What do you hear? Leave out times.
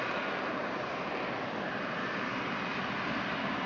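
F-35B Lightning II hovering in vertical-landing mode, its F135 jet engine and shaft-driven lift fan running as a loud, steady roar. A whistling whine rides on the roar and swells and fades several times.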